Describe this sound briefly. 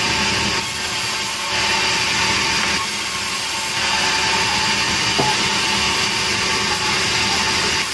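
Sawmill band saw running and cutting through a very hard berangan (chestnut) log, a steady machine noise with a constant tone.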